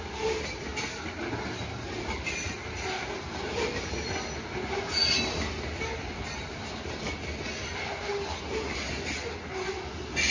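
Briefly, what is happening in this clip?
Covered grain hopper cars rolling past close by: a steady rumble of steel wheels on the rails, broken by several bursts of high-pitched wheel squeal.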